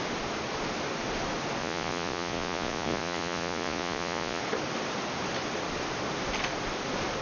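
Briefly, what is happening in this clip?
A valley stream rushing steadily.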